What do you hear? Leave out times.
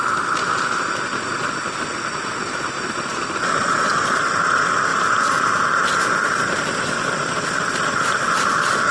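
Gas roofing torch burning with a steady hiss and a tone, heating bitumen torch-on membrane.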